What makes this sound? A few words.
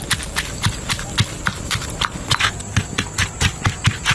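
mortar and pestle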